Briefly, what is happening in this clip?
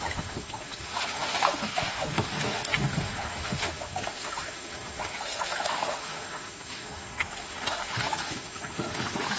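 Creek water sloshing and swirling around the legs of people wading through a shallow river, with small irregular splashes and ripples.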